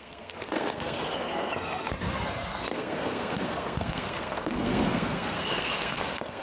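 Consumer fireworks going off close by: a bang about half a second in, then dense crackling and scattered pops. A whistle falls in pitch for nearly two seconds and cuts off with a bang.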